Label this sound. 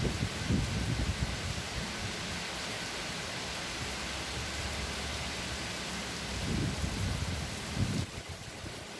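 rain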